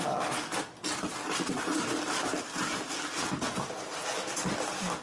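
Packaging being handled in a cardboard carton: plastic wrap crinkling and polystyrene foam inserts rustling and scraping against each other as they are moved, in an irregular run of small noises.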